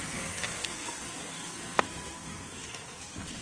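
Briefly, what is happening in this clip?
HO-gauge model diesel railcars running on sectional track: a steady hiss of metal wheels on rail over a low motor hum.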